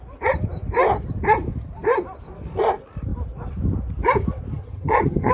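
A dog barking in short, repeated barks, mostly about two a second, with a pause about halfway through.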